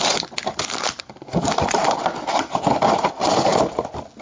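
Foil wrappers of Panini Mosaic baseball card fat packs crinkling and rustling unevenly as the packs are handled and slid out of the cardboard hobby box.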